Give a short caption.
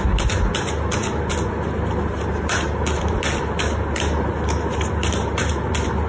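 Tarot cards being shuffled by hand: an irregular run of light, sharp card clicks and flicks.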